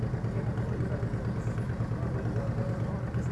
Berlin: Vermessungspunkt Maybachufer / Bürknerstraße - Klangvermessung Kreuzkölln ::: 17.04.2013 ::: 02:13